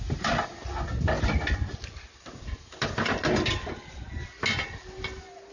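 A few sharp knocks and clatters of objects being handled, the loudest about three and a half seconds in, with low rumbling handling noise between them.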